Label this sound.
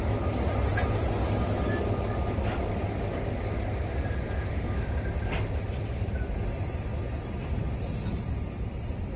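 freight train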